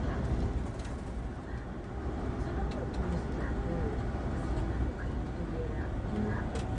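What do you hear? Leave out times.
Steady engine and road rumble heard from inside an intercity coach bus cruising on a highway, with faint voices in the background.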